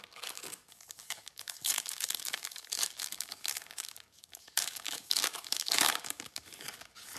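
Trading-card pack wrapper being torn open and crinkled by hand: dense crackling of thin packaging. It is loudest about one and a half seconds in and again from a sudden tear about four and a half seconds in, then fades out near the end.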